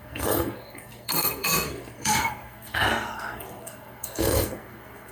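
A spoon clinking against a porcelain bowl during eating: three sharp clinks between about one and a half and two and a half seconds in, with softer mouth sounds of eating before and after.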